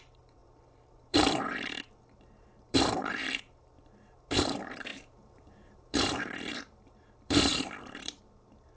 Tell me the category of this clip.
Sound effects > Human sounds and actions